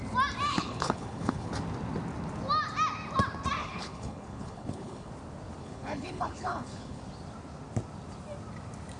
Rue de Flodorp, Bruxelles, Belgique - Children playing football
Des enfants jouent au foot.